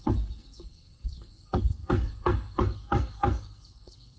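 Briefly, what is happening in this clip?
Bamboo being chopped.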